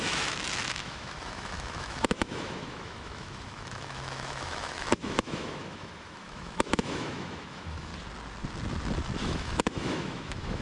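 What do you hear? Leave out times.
Aerial fireworks display: many sharp bangs of shells bursting in quick succession.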